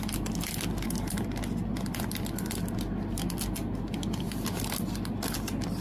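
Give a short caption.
Packaging being handled and unwrapped.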